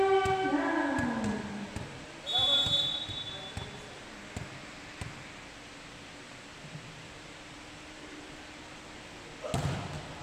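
Players' voices calling out in a large gym hall, then a short high squeal about two and a half seconds in. Play goes quiet for several seconds over a low steady hum, and a sharp hit comes near the end as a volleyball is served.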